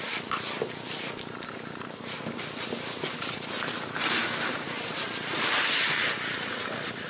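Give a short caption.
Husky puppies growling low and rough as they tug on a plush toy, with small scuffs and clicks of the play.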